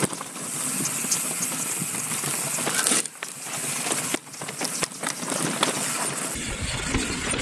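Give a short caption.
A mountain bike descending a rocky dirt trail: tyres rolling and crunching over loose dirt and stones, with the bike rattling and wind noise on a helmet or bar-mounted action camera.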